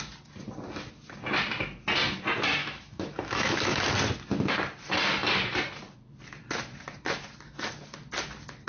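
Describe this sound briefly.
A deck of tarot cards being shuffled by hand: a long run of quick card snaps and clicks.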